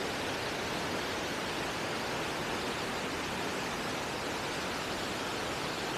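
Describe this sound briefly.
Dam release: water forced through an open gate of Bustos Dam, churning into whitewater in the channel below with a steady, unbroken rushing noise.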